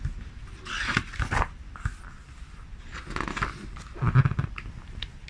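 Pages of a paperback picture book being turned by hand: a few faint, soft paper rustles and brushes.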